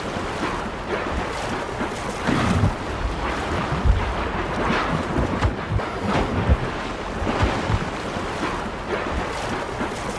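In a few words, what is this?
ocean waves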